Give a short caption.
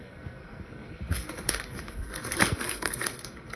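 Thin plastic produce bag crinkling as it is handled.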